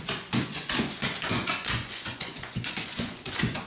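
Small dog rolling over on a hardwood floor: a rapid, irregular run of claw clicks, scrabbling and light knocks as it twists on the boards.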